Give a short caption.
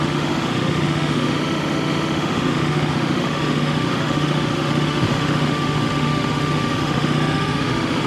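An engine idling steadily, with a thin steady high tone above it.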